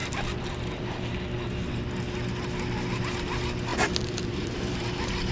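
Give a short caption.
Electric trolling motor on a kayak humming steadily.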